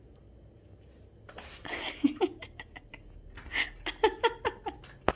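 Small dog rummaging and sniffing through clothes on an ironing board: rustling and quick scratchy clicks, with a few short squeaky sounds, starting about one and a half seconds in. A single sharp knock comes near the end.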